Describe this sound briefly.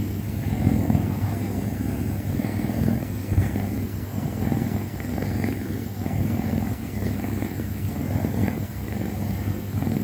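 Kitten purring steadily at close range while dozing.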